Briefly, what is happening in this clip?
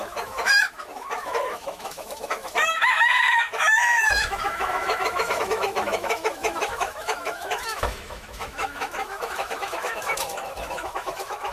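A flock of Golden Phoenix bantam chickens clucking and calling over one another.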